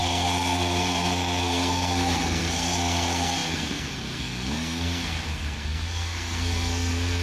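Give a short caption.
Small dirt bike engine running.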